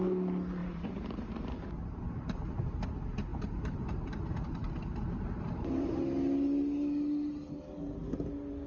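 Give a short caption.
Lamborghini supercar engines on a freeway, heard from inside a Lamborghini's cabin: a steady engine drone with road noise.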